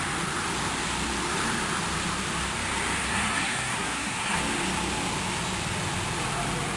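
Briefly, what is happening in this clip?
Racing go-karts running on an indoor track, a steady wash of kart noise that swells and fades as karts pass by.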